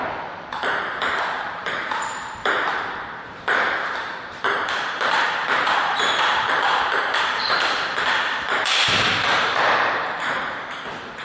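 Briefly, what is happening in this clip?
Table tennis ball struck back and forth by rubber-faced paddles and bouncing on the table in fast rallies.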